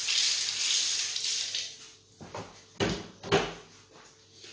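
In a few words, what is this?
water tap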